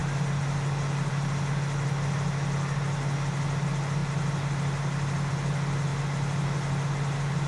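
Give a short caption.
Fire engine's engine idling, heard from inside the cab: a steady, unchanging low hum.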